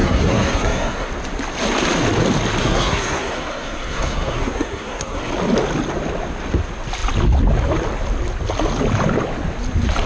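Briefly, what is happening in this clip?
Kayak paddled through a shallow river riffle.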